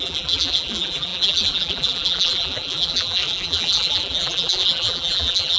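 Steady high-pitched insect chorus, with short chirps scattered through it.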